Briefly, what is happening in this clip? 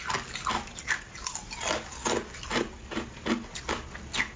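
Biting and chewing a block of frozen crushed ice.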